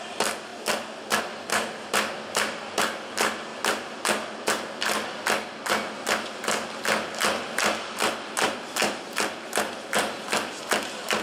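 Steady rhythmic beating in the stands, a little over two even beats a second, typical of a fan's drum keeping time.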